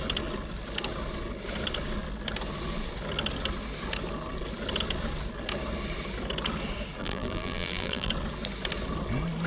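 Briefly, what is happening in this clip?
A kayak afloat on calm sea: a steady wash of water and wind.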